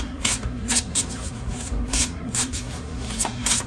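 A deck of tarot cards being shuffled by hand: a quick, even run of soft card snaps, about three to four a second.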